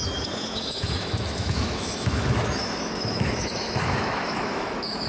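Basketball game play: a ball bouncing on the court in irregular thuds, about two or three a second, with shoes squeaking on the floor.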